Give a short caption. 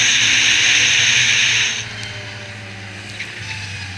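Yamaha Viper XTX snowmobile's three-cylinder four-stroke engine running along the trail under throttle, with a strong hiss.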